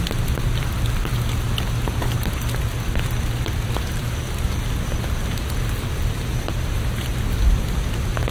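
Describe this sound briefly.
Light rain.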